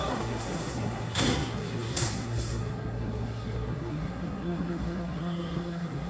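Schindler hydraulic elevator's sliding doors closing, with a knock about a second in and a second one a second later as they shut, over a steady low hum. A click sounds near the end.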